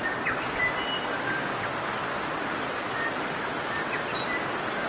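Steady rush of creek water flowing over stones, with a few brief, high bird chirps scattered through it.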